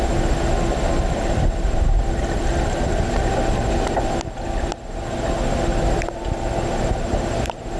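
Muffled underwater rumble picked up by an action camera submerged in its waterproof housing in a stingray touch tank, with a faint steady hum. Four sharp clicks come in the second half.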